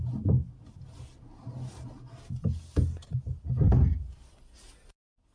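Wooden block being handled and seated in a plywood jig: a run of irregular knocks and rubs of wood on wood, with one heavier thump about three and a half seconds in.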